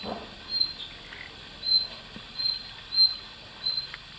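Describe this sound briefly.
A cricket chirping.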